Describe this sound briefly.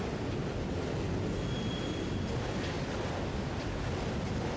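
Freight train cars rolling past at close range: a loud, steady rumble of steel wheels on rail with repeated clicking.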